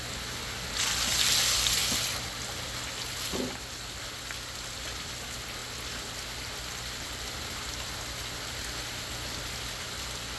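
Water running out of a bead filter's loosened PVC drain fitting and splashing onto gravel, with a louder hiss about half a second in that lasts about a second and a half.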